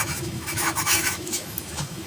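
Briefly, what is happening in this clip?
Pencil writing on paper: faint, irregular scratching strokes of the lead as words are written out by hand.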